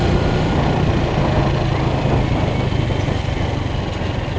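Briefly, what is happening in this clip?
Motorcycle engine running at low road speed, heard from the rider's own bike along with wind and road noise.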